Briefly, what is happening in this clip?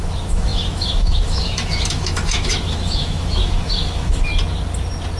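Birds chirping and singing throughout, over a steady low rumble. Small metal clicks and clinks come now and then as nuts are handled and threaded by hand onto the bolts of a mower sickle bar.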